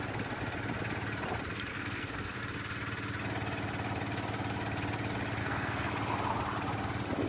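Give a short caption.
Auto-rickshaw engine running steadily at cruising speed, a continuous low drone heard from inside the open cab.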